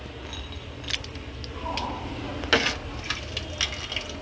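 Vegetable soup being ladled from the pot into a white bowl: a soft pour with a few faint knocks of the ladle against the dishes, the clearest one about two and a half seconds in.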